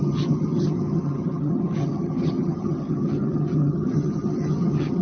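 A hand spray bottle spritzing a smoking pork butt: several short hissing squirts at irregular intervals, over a steady low rumble.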